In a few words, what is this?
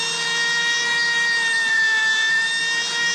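rotary tool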